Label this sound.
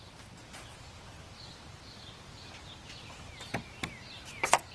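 bird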